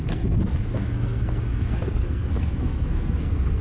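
Footsteps on a paved path, a few faint steps over a steady low rumble of wind on the microphone, with one louder thump about half a second in.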